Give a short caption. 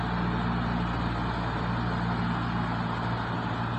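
Diesel railcar train pulling out of the station: the underfloor engines hum steadily while the wheels roll along the rails as the carriages pass.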